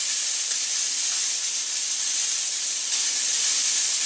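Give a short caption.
Ground turkey, onions and jalapeño peppers sizzling steadily in a frying pan on a gas stove as they are stirred with a spatula.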